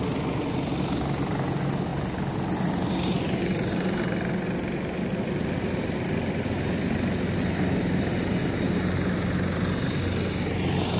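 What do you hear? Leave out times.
Airbus EC725 Caracal twin-turbine helicopter running steadily as it flies in low and descends to a hover for landing.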